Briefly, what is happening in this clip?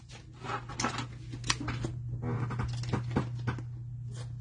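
Trading cards being handled and flipped, with scattered small clicks and flicks.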